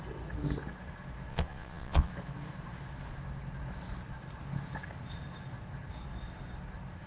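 A few sharp computer keyboard clicks as a command is typed and entered. Short high chirps come through as well, two louder ones about three and a half and four and a half seconds in, over a low steady hum.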